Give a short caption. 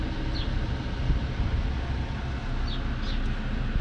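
Valtra T174's 7.4-litre six-cylinder diesel idling steadily, with a few faint clicks over it.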